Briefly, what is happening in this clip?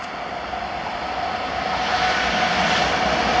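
PKP Intercity express passenger train, an EU44 Husarz electric locomotive hauling its coaches, passing through the station at speed without stopping.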